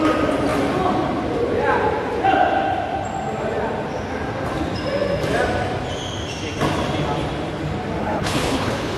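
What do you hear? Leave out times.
Badminton rackets hitting a shuttlecock again and again in a doubles rally, with short high squeaks of shoes on the court floor between the hits. Voices carry in the hall.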